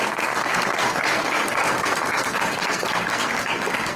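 Audience applauding: dense, steady clapping that begins to die down near the end.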